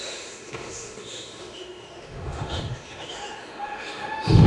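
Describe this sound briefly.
Basketball being dribbled on a hardwood court, heard as irregular dull thuds, with scattered voices from the court and stands.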